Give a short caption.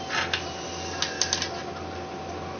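Milwaukee cordless drill/driver driving screws into a 2x4 frame corner in two short bursts.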